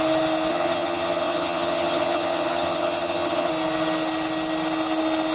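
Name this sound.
CNC router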